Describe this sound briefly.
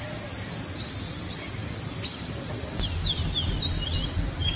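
Insects shrilling steadily with short bird chirps scattered through.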